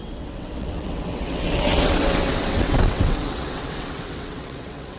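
Heavy trucks passing close by on the road: a rush of engine rumble and tyre noise that swells, peaks about two to three seconds in, and then fades away.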